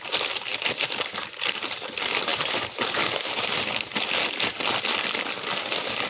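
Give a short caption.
Steady crinkling and crumpling, full of small crackles, as the hands work something crinkly.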